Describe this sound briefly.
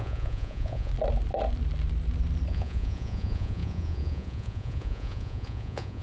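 Chopped wild garlic and ground elder sizzling steadily in a frying pan on a portable gas stove, with scattered clinks and knocks of utensils and dishes.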